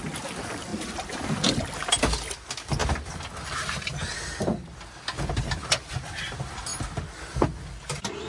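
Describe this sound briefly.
Knocks, footsteps and handling on a floatplane's aluminium float and inside its cockpit, with water and wind noise.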